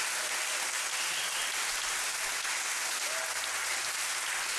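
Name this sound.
applause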